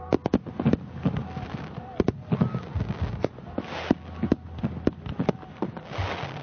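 Aerial fireworks going off: many sharp bangs of shells launching and bursting, several a second, with two spells of hiss about four and six seconds in.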